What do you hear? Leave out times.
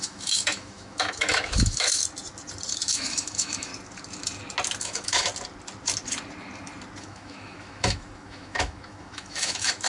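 A metal keychain and split ring jangling and clicking in the hands as it is fitted onto a radio's carry handle, with scattered sharp handling clicks on the radio.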